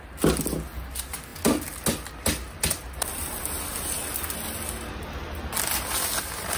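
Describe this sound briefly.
Gloved hands scooping, scraping and pressing loose potting soil into plastic plant pots, with rustling of soil and newspaper.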